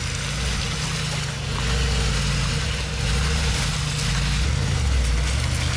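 Mercedes-AMG G63's twin-turbo V8 running at low revs as the SUV crawls slowly over rough, muddy ground, a low rumble that swells a couple of times as throttle is fed in.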